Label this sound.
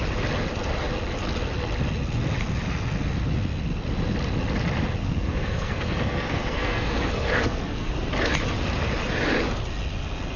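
mountain bike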